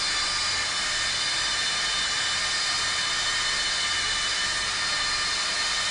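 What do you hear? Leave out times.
Automatic hot-air plastic welding machine running with a steady high whine.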